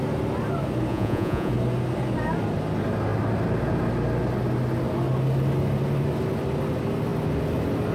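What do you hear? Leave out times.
A Gillig BRT clean-diesel transit bus heard from inside the passenger cabin while it drives. The engine and drivetrain run steadily, their note rising and falling as the bus speeds up and slows.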